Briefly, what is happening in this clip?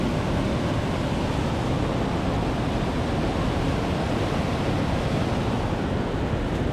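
Steady rush of a mountain stream and waterfall, with three brief gaps where the sound drops out.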